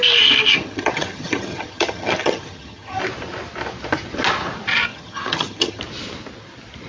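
Light clicks and taps of metal tweezers and a small circuit board being handled on a hard work surface, with a few sharper knocks a little past the middle.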